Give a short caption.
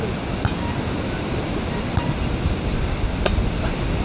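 A volleyball being struck by hands during a rally.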